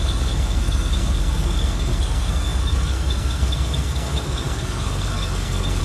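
1981 Chevrolet Corvette's 350 V8 idling, a steady low rumble.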